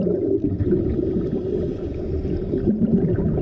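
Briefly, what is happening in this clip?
Muffled underwater noise picked up through a diving camera's waterproof housing: a dense, low rumble of bubbling and gurgling from divers' exhaled air and moving water.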